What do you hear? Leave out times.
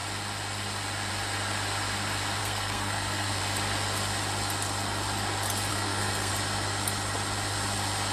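Hot air rework station blowing steadily onto the circuit board, a constant rush of air over a low hum, as it heats the capacitors off the board for removal.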